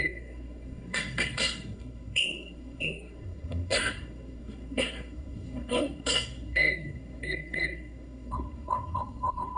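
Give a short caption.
African grey parrot calling: a string of sharp clicks and short whistled notes.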